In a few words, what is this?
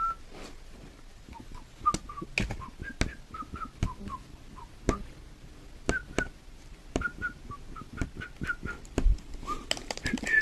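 whistling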